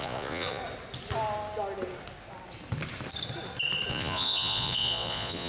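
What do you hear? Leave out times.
Basketball game sounds on a hardwood court in a large hall: sneakers squeaking, the ball bouncing, and players and coaches calling out.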